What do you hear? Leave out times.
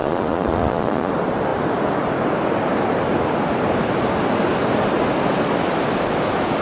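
Atlantic surf breaking and washing up the beach, a steady rush of waves.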